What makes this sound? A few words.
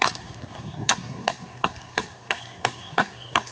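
hatchet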